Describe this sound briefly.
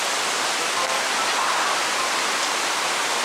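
Steady rush of a mountain stream, an even hiss of water.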